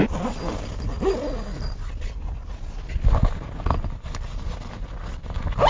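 Zipper on a pop-up truck camper's fabric tent window being pulled open in several short strokes, with the tent fabric rustling; the loudest stroke comes near the end.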